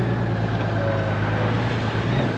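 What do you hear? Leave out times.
Honda Gold Wing's flat-six engine running at cruising speed under the rider, with road and wind noise and a higher whine that rises and falls with speed.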